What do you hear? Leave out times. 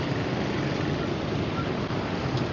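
City street traffic heard from a moving motorbike: steady engine and road noise with scooters and cars passing.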